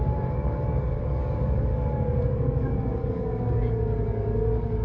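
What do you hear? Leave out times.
Scania K320IB bus running, heard from inside the cabin: a steady low diesel rumble with a whine from the drivetrain whose pitch drifts as the bus changes speed.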